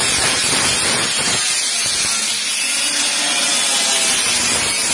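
A power tool cutting metal on the pickup, a loud steady hissing rush with no letup.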